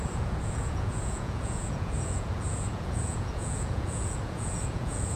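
An insect chirping in the forest: short, high-pitched chirps repeating evenly, about two a second, over a steady low rushing background.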